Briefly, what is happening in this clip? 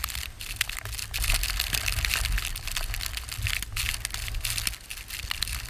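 Blizzard wind buffeting the microphone: a low, gusting rumble with a dense, irregular crackle over it.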